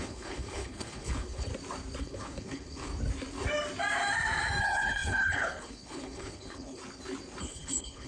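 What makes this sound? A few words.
rooster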